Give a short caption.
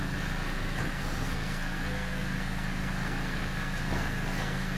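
Mercedes SLK R171 folding hard-top roof closing by itself.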